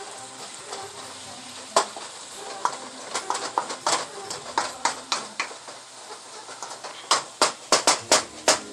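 Callaloo greens, smoked turkey and shrimp sizzle in a hot wok as a wooden spatula stirs them, its strokes knocking and scraping against the pan. A quick run of about six sharp knocks comes near the end.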